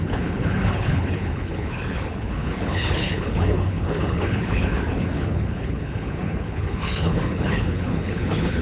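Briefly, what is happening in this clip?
Freight train of intermodal container cars rolling past a grade crossing: a steady rumble of wheels on rail.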